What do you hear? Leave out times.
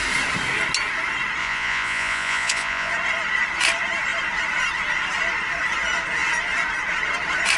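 A large flock of geese calling, a dense, continuous honking chorus. Scattered single sharp clicks run through it.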